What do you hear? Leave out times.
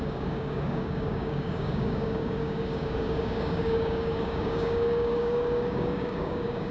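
Boeing 787-10's Rolls-Royce Trent 1000 engines running at taxi power as the jet rolls slowly by: a loud, steady rumble.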